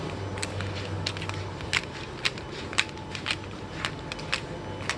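Steady low hum inside a NEL C751A metro car, overlaid by a run of sharp, irregular clicks, about two a second.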